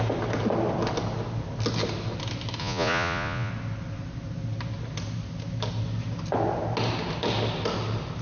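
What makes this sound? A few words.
ratchet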